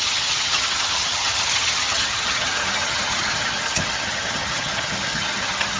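Ground beef and mushrooms sizzling in a hot skillet as tomato sauce is poured in from a jar: a steady hiss that eases off a little, with a single sharp click about three and a half seconds in.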